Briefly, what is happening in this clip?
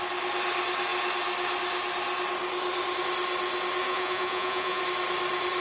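Steady hum and whine of running electrical equipment: two constant tones, one low and one higher, over an even hiss.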